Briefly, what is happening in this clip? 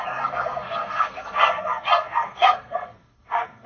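A litter of 13-week-old Labrador retriever puppies barking and yapping nonstop, several at once in rapid, overlapping barks.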